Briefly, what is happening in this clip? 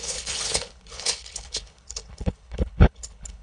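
Costume jewelry being handled and sorted: scattered soft clicks and clinks of beads and chain, with rustling.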